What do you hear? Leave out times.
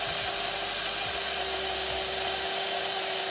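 Nutribullet personal blender motor running steadily, blending onion, garlic, peppers, herbs and olive oil into a paste.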